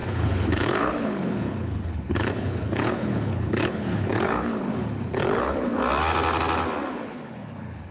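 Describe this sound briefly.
Kawasaki Versys 650 parallel-twin engine, on an aftermarket full exhaust system, revved again and again from idle. Each blip rises and falls in pitch.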